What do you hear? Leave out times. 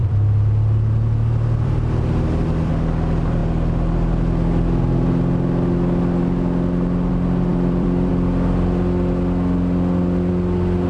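Single-engine light aircraft's piston engine and propeller run up to takeoff power, heard from inside the cockpit.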